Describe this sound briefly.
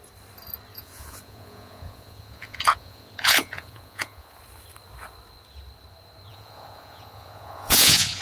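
Suppressed 6.5 Creedmoor bolt-action rifle.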